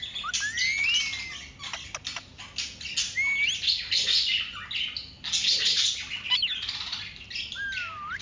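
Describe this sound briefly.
Indian ringneck parrot chattering in a near-constant run of short, high-pitched squawks and chirps, many of them quick rising and falling whistles.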